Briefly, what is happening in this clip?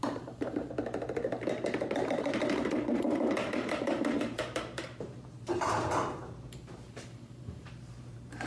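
A plastic food processor bowl and its blade being handled and scraped.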